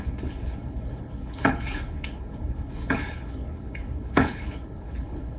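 A long knife chopping smoked brisket point into cubes on a wooden cutting board. The blade knocks sharply against the board three times, about a second and a half apart, with softer taps and scrapes in between.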